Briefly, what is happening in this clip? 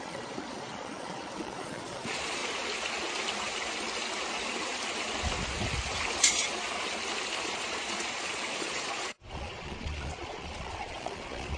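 Steady rushing of a nearby stream.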